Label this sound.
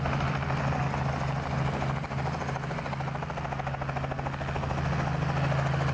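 helicopter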